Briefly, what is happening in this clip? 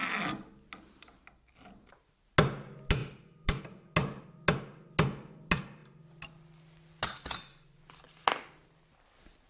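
A hand file rasping across a peened-over steel cross pin in three long strokes.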